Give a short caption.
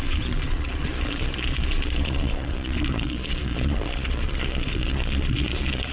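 Wind rushing and buffeting over the microphone of a camera on a moving bicycle, rising and falling in gusts, with small clicks and rattles from the ride.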